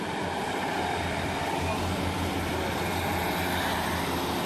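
A Class 156 Sprinter diesel multiple unit's diesel engines running hard as the train pulls away and accelerates, with a steady low rumble that throbs through the middle.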